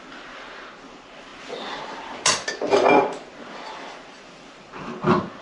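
Small ornaments clinking and knocking as they are handled and set on a wooden wall shelf: a quick cluster of clicks about two and a half to three seconds in, the loudest at the end, and one more knock about five seconds in.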